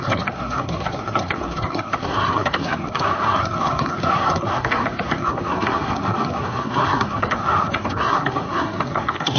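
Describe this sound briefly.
Cricut cutting machine drawing with an Infusible Ink marker: its motors whir in short, shifting runs as the pen carriage moves, with light clicks.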